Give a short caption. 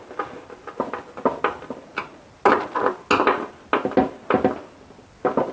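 Irregular clicks, taps and light knocks of small parts and screws being handled and fitted by hand, in clusters with short pauses between.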